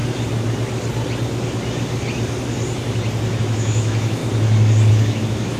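Domestic cat purring steadily close to the microphone, a low pulsing hum that grows louder near the end, with faint high bird chirps behind it.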